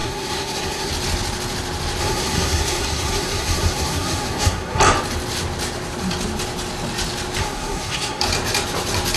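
Hand scrubbing a soldered brass sheet with an abrasive, a fast steady scratchy rubbing, to clean excess solder off the seam. A single sharp knock about five seconds in.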